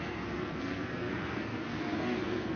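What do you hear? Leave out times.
Several motocross bike engines revving at once as the bikes ride and jump a supercross dirt track. The sound is loud and continuous.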